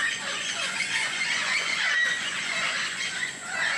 Isla Solarte, Red Hill Inn, Bocas del Toro, Panama - Aras at 6pm
Every morning and every night, beautiful aras, green parrots with some red stop by to just chirp away in the trees before flying away again. Sometimes it lasts 15 minutes sometimes 30. 20 to 50 couples just flying in pairs and the noise it makes surprises at first.